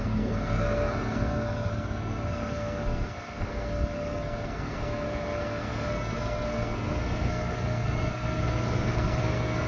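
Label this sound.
truck engine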